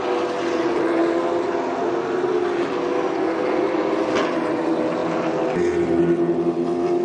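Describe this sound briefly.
Several V8 stock cars running laps on an oval track, a continuous engine drone that shifts in pitch as they circle.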